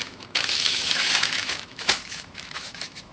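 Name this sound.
baking paper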